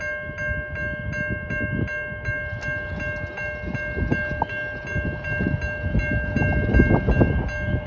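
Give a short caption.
Railroad crossing warning bell, set off by an approaching train.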